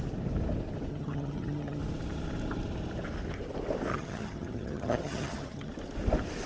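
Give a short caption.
Small inflatable boat under way on its outboard motor, with wind on the microphone and water rushing along the hull.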